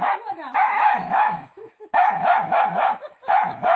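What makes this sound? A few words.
dog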